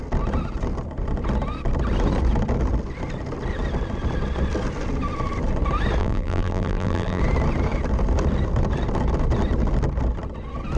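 Radio-controlled short course truck driving over dirt and grass, heard from a camera mounted on its body: a steady low rumble and rattle from the wheels and chassis, with the electric motor's whine rising and falling.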